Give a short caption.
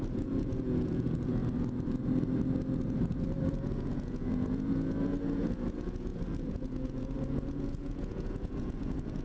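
Porsche 996 Carrera 2's flat-six engine heard from inside the cabin while lapping a track at speed, its pitch climbing and dipping repeatedly as the car accelerates and slows for corners.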